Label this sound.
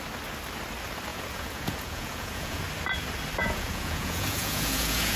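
frying pan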